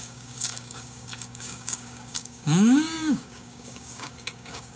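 A man with his mouth full gives one loud closed-mouth 'mmm' hum, about three seconds in, its pitch rising, holding briefly and falling. Soft chewing and lip-smacking clicks run around it.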